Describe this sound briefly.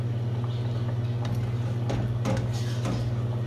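Slotted metal spoon stirring and scraping thick Alfredo sauce in a metal pot, kept moving so it doesn't burn on the bottom, with scattered clinks and scrapes over a steady low hum.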